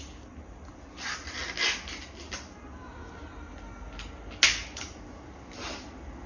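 Soft handling noises in a small quiet room: a few light rustles and clicks of small objects and cloth being moved, with one sharper click a little after the middle.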